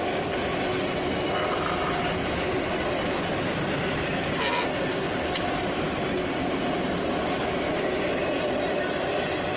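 Empty autorack cars of a CSX freight train rolling past at close range: a loud, steady rumble of wheels on rail and car bodies.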